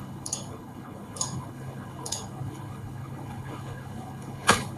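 A few faint computer mouse clicks over quiet room hum: three light clicks in the first two and a half seconds and a louder one near the end.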